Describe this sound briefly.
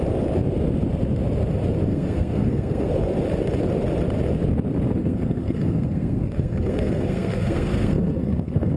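Wind buffeting an action camera's microphone during a fast ski run, a loud, steady low rush, with the hiss and scrape of skis on packed snow underneath.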